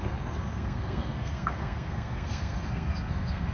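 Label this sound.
wind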